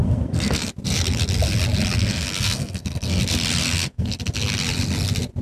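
Oriental hornet beating its wings while spinning on its side against a wooden plank, a raspy scraping buzz that stops and starts several times. The hornet's nervous system has been hit by pesticide.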